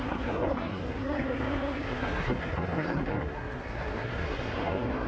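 Wind rushing over the microphone while riding an electric scooter at speed, with the steady hum of its electric motor underneath. The hum drops out briefly about two and a half seconds in.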